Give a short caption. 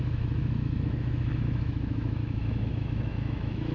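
A vehicle engine running under way.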